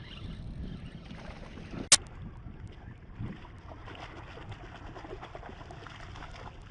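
Wind on the microphone and water lapping at a kayak while a hooked speckled trout thrashes and splashes at the surface. A single sharp click about one and a half seconds in is the loudest sound.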